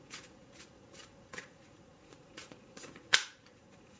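A deck of oracle cards being shuffled by hand, the cards slapping together in a string of short, soft snaps. One sharp, much louder snap comes near the end.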